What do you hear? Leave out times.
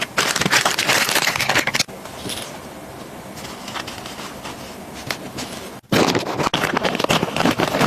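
Plastic packaging crinkling and crackling as hands handle it.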